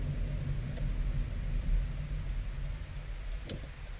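A steady low engine rumble with a low hum, as of an idling vehicle, with a faint click about a second in and another near the end.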